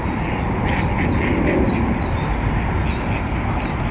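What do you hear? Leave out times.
Common redshank calling.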